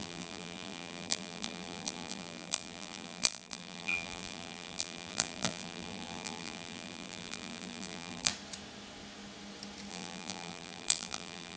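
An Asus X452 laptop's plastic case being handled, lifted and tilted: about a dozen irregular light clicks and knocks, the loudest about three and a half seconds in, over a steady low hum.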